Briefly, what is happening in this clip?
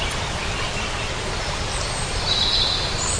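Nature ambience of small birds chirping and singing in short, scattered calls, over a steady outdoor background hiss.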